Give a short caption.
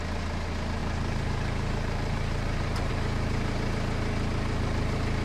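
Tractor engine sound.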